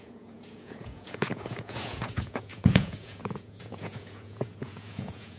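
Footsteps and the knocks and rubbing of a hand-held phone being carried about, with one louder thump about three seconds in.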